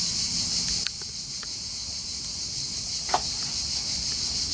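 Steady high-pitched insect chorus. A couple of small knife knocks on a cutting board sound over it, a faint one about a second in and a sharper one just past three seconds.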